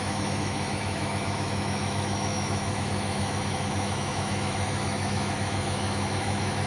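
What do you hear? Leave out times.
Bosch Maxx 7 VarioPerfect front-loading washing machine spinning its empty drum at high speed during a drum-cleaning cycle: a steady motor hum and whine with a rushing noise, the higher whine slowly rising in pitch.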